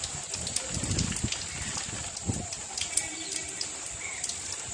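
Light rain easing off: scattered raindrop ticks over a faint steady hiss, with a low rumble about a second in and a shorter one about two and a half seconds in.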